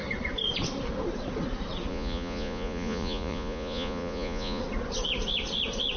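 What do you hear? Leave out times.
Honeybees buzzing around an open hive as brood frames are lifted out, the hum wavering in pitch as bees fly past. A songbird sings several quick trilled phrases over it.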